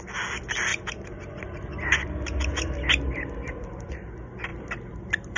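Baby cockatiel chick's raspy, hissing begging calls, broken up by many quick clicks, as it takes hand-feeding formula from a syringe.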